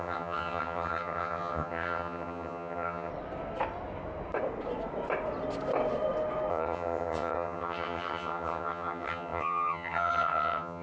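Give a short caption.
Domestic poultry calling on and off over a low outdoor background.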